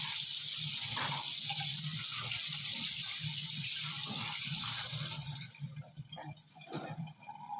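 Tap water running and splashing over a silver tray being rinsed in a stainless steel sink. The water stops about five seconds in, followed by a few light knocks of the metal being handled.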